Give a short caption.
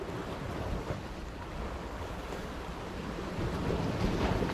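Sea waves washing and breaking against shoreline rocks, with wind buffeting the microphone.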